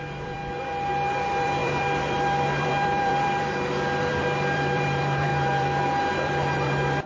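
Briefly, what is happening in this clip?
Steady cabin noise of a jet aircraft in flight: a constant rushing hum with a steady whine on top.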